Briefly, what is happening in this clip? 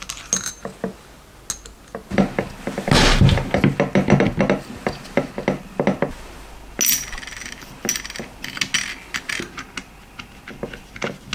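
Hand tools and metal engine parts being worked on a bench: an irregular series of clicks, knocks and clatters, with dense runs of quick clicks in a few places.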